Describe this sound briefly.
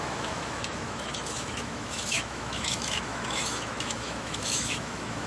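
Hand trowel scraping and smoothing wet cement patch around the base of a square steel sign post set in concrete, in short irregular strokes.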